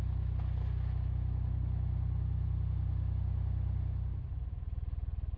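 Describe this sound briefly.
Narrowboat's diesel engine running steadily under way, a low even thrum.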